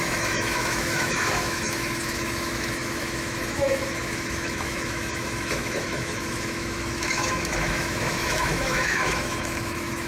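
Thin potato slices deep-frying in a pot of hot oil, a steady bubbling sizzle, with a few brief louder swells as a slotted spoon stirs the chips and lifts them out of the oil.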